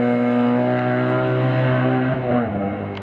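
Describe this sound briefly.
Race-prepared Fiat 500's small engine revving hard and falling back over and over as it weaves through a cone slalom, its pitch climbing and dropping with each throttle lift and gear change.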